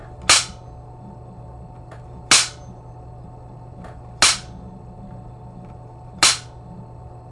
Sound effects > Objects / House appliances
TOONImpt-Blue Snowball Microphone, CU Slapstick, Slap, Human Slap, Whip, Real Nicholas Judy TDC
A slapstick slap. Use for real human slap or whip.